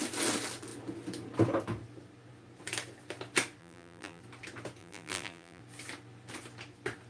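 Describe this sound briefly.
Groceries being unpacked and put away.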